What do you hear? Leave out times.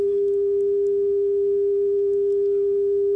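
Steady 400 Hz test tone from an RCA 8-track test tape playing in a Craig/Pioneer 3108A car 8-track player. The tone holds close to 400 cycles, showing the tape speed is in spec.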